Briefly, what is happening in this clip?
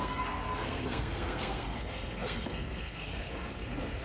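Passenger train rolling slowly, its wheels squealing against the rails over a steady rumble.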